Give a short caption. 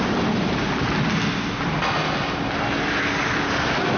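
Ice hockey play in a rink: skate blades scraping and carving on the ice.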